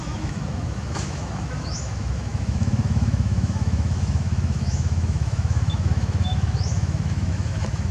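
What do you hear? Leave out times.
Outdoor ambience.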